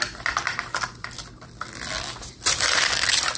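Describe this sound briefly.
Gloved hands unboxing a plastic surprise capsule: foil and plastic wrappers crinkling and tearing, with sharp clicks and taps of the hard plastic capsule halves and small toy pieces being handled and set down.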